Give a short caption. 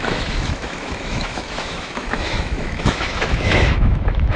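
A gravel bike pushed up a loose, rocky dirt track: tyres crunching over gravel, with a few sharp knocks and wind rumbling on the microphone.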